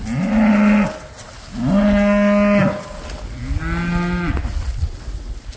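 Cows mooing: three long moos of about a second each, one after another, the second the loudest and the third quieter.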